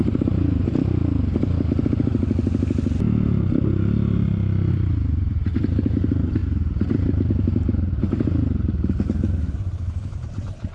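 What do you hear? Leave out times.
Trail motorcycle engine running under way, its pitch rising and falling with throttle and gear changes.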